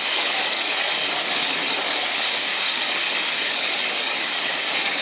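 Steady rushing of Multnomah Falls, the falling water heard as an even, unbroken hiss.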